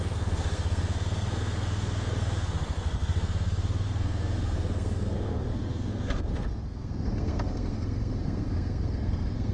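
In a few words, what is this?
motorcycle engine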